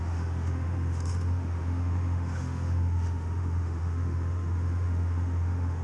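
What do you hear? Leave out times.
A steady low engine drone that holds level throughout.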